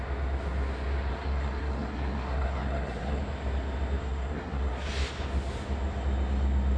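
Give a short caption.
Norfolk Southern freight train's diesel locomotives approaching, a steady low engine rumble that grows slowly louder as the train nears.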